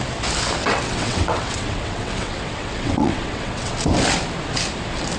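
Cardboard boxes being handled and set down on a concrete floor: a few dull knocks, two louder thumps a little past the middle, with some rustling of paper and plastic packaging.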